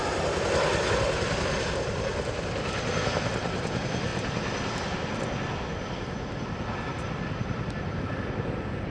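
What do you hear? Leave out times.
RAF Chinook twin-rotor helicopter flying past and away: a steady rotor beat with a high turbine whine that slides down slightly, the whole sound slowly fading.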